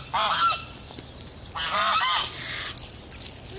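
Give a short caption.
Waterfowl honking in repeated bursts of quick calls with short pauses between, as the birds crowd in for food.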